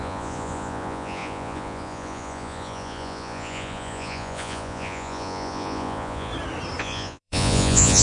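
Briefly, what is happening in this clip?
Outdoor ambience of wild birds calling, scattered short chirps and trills over a steady low background hiss.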